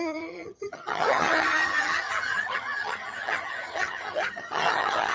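A short wavering, quavering voice-like sound, then from about a second in a dense burst of many people laughing and chuckling at once, like a laugh track.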